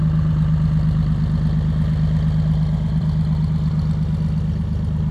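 Beech Bonanza's 300 hp six-cylinder piston engine and propeller running at taxi power as the plane rolls past: a steady, loud low drone that eases slightly near the end.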